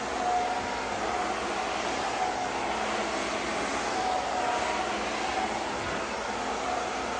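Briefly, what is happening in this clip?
Handheld hair dryer blowing steadily, a loud even rush of air with a thin whine that comes and goes.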